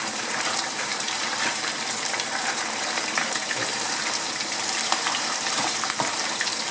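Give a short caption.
Chicken pieces frying in hot oil in a non-stick wok, a steady sizzle, with occasional clicks and scrapes of a plastic spatula turning the pieces.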